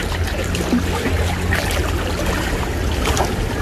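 Seawater washing and lapping over shoreline rocks, with small trickles and a steady low rumble underneath.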